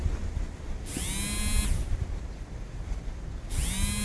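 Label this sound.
motor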